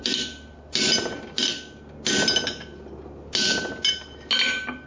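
Hammer blows on a bent steel piece held in a vise, about six strikes at uneven spacing, each leaving a short metallic ring. He is knocking back an overbent angle.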